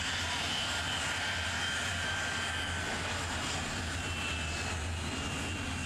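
Fiat G.91's Bristol Siddeley Orpheus turbojet running at taxi power as the jet rolls past: a steady whine over a low rumble.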